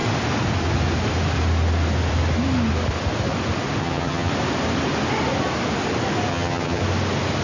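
A steady, even rushing noise, with a low hum swelling under it about one and a half seconds in and again near the end.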